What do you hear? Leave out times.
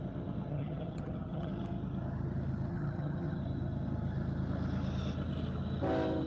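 BNSF diesel freight locomotives approaching, their multi-note air horn sounding long, long, short, long, the standard grade-crossing signal, over a steady engine rumble.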